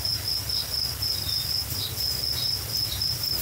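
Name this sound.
cricket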